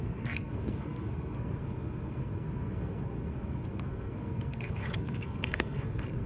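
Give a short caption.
A cat crunching a dry treat.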